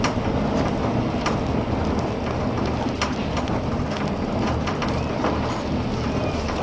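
Interior of a Poma eight-seat detachable gondola cabin travelling along its haul rope: a steady low hum and rumble with scattered light ticks and taps.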